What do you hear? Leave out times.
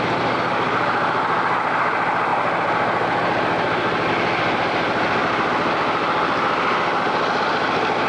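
Diesel locomotive hauling a freight train, its engine running with a steady low drone under the train's rumble as it approaches and passes.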